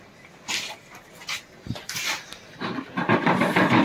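Russell's viper hissing inside a plastic jar: short breathy hisses that come closer together and grow louder over the last second.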